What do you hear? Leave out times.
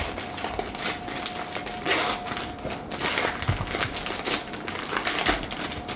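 Trading-card box and foil card pack being handled.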